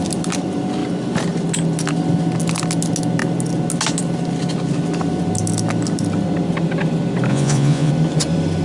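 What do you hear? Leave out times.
Sharp metal clicks and knocks from handling and reassembling a brushed 48 V golf cart motor, over a steady low hum.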